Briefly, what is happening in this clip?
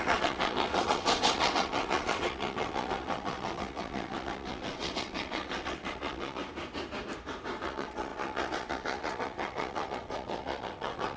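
Narrow-gauge steam train rolling away along the track, its rhythmic clatter steadily fading as it recedes.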